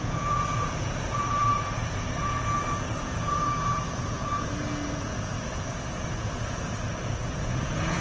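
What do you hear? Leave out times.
New Holland CR9.80 combine harvester's diesel engine running steadily as the machine manoeuvres.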